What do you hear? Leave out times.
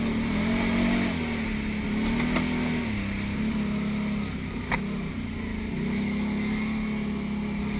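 Can-Am quad bike engine running under load.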